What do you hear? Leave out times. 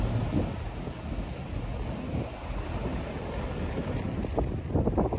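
Small sea waves breaking and washing up a pebble beach in surging rushes, with wind rumbling on the microphone.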